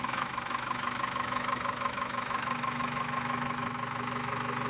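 5.9-litre Cummins diesel engine idling steadily.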